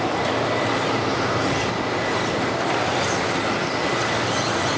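Several 1/10-scale electric two-wheel-drive RC buggies racing together on a dirt track, their motors whining up and down over a steady whirring hiss, with a thin steady high tone underneath.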